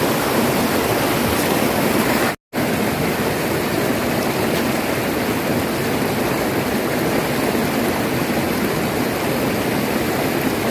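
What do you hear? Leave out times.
Shallow river rapids rushing over rocks.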